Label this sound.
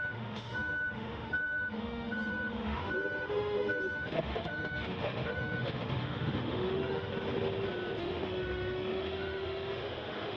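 backup alarm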